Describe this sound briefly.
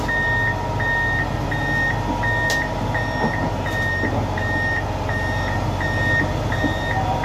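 Heavy machine's reverse alarm beeping in a steady, regular rhythm over the low running of its diesel engine, with a few scattered knocks.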